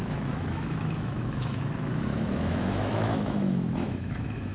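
Street traffic: motor vehicle engines running with a steady low rumble. About three seconds in the noise swells as a vehicle passes close, then fades.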